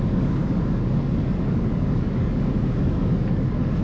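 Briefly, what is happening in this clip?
Boeing 777-300ER cabin noise: a steady low roar of engines and airflow, even throughout with no distinct events.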